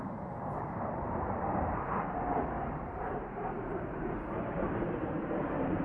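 F-16 fighter jets in flight, their jet engine noise a steady, loud rushing rumble.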